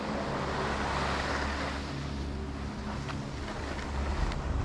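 Skis sliding and scraping over groomed, packed snow at speed, with steady wind rushing over the action camera's microphone.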